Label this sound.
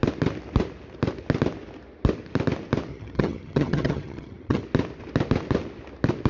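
fireworks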